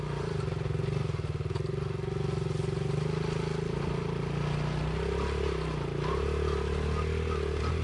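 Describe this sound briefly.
Dirt bike engine running under throttle on a rough trail, the revs rising and falling, with clatter from the bumps.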